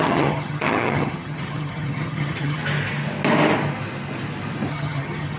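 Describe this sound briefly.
Stainless-steel milk pitcher knocked and clinked on the counter and against another pitcher: four sharp knocks, the last with a brief metallic ring.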